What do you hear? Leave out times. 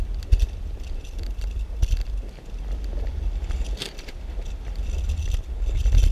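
Wind buffeting the microphone of a camera on a moving bicycle, a steady low rumble, with tyre noise and small rattles and clicks from the bike.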